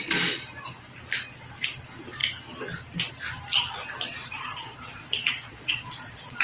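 Eating at a table: scattered soft clicks and taps of fingers and cutlery on plates, with chewing, and one louder tap about half a second in.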